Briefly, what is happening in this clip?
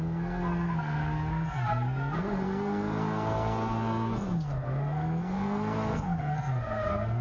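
Drift car's engine heard from inside the cabin, its revs climbing and dropping repeatedly as the throttle is worked through a slide, over the squeal of the rear tyres.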